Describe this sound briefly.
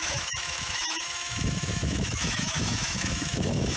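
Black & Decker 18V cordless drill spinning a hacksaw blade, its motor whine dipping in speed several times.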